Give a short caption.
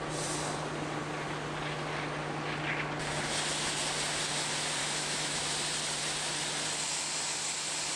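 Heavy farm machinery running steadily: a constant low engine hum under a loud mechanical hiss.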